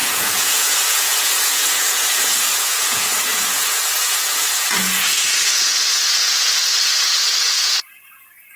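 Onions and ginger-garlic paste sizzling in hot oil in a kadai while being stirred with a wooden spatula. About four and a half seconds in there is a click and the sizzle turns louder and brighter, then it cuts off suddenly about seven and a half seconds in.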